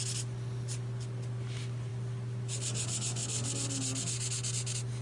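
L'emouchet Twin Marker nib scratching across paper in rapid back-and-forth colouring strokes. It stops for about two seconds near the start, then resumes, with a brief break near the end.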